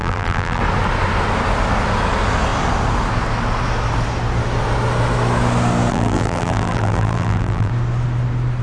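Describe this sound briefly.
Street traffic: vehicle engines running.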